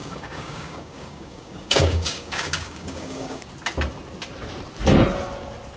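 Cattle feeding at grain troughs, nosing and snuffling through the feed. A few sharp noises come about two seconds in, and a louder burst about five seconds in trails off over half a second.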